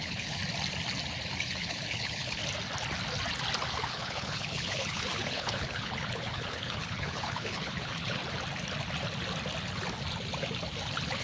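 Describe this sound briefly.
Floodwater from rain-flooded rice paddies running fast over the ground: a steady sound of flowing, trickling water.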